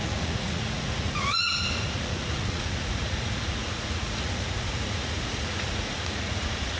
Negast forest, Scheune, Rügen - Owl-couple in the woods
Owl couple meeting in the woods, he lives in a barn, she in the woods, every night they call and find each other
Zoom F4 - diy SASS with 2 PUI5024 omni condenser mics
Vorpommern-Rügen, Mecklenburg-Vorpommern, Deutschland, June 2021